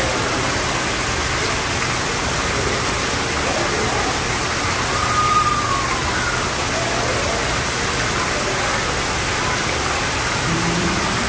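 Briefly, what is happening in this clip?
Small artificial rock waterfall falling steadily into a koi pond: an even, constant splashing rush of water.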